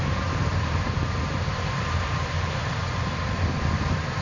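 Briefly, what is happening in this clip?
Back-up alarms beeping steadily at an even pace over the running diesel engines of crawler bulldozers and a dump truck.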